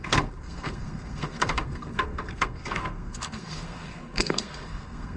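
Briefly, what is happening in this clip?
Scattered small clicks, taps and scrapes of hands and a screwdriver working a part loose inside a sheet-metal desktop PC case.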